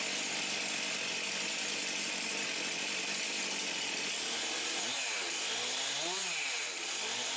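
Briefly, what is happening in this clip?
Stihl MS 362 two-stroke chainsaw engine running loud while driving a boat-motor attachment's propeller spinning in the air, unloaded.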